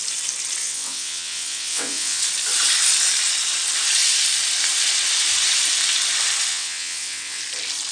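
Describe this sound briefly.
Spice-marinated pomfret fish sizzling as they shallow-fry in oil in a frying pan, with a few light taps of a metal spatula and spoon against the pan.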